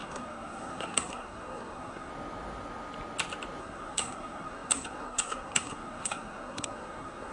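Zebronics Max Pro mechanical keyboard with Outemu Blue clicky switches: single keys pressed one at a time, about a dozen sharp clicks at irregular intervals, some in quick pairs.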